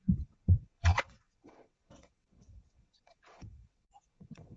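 Three or four short soft clicks and knocks in the first second or so, then near silence: room tone.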